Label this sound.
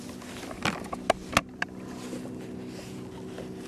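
fishing gear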